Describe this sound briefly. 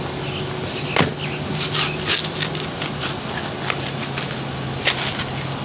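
Footsteps and handling of asphalt shingles on a shingled roof: scattered knocks and brief scrapes.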